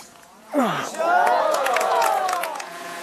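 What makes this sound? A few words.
golf swing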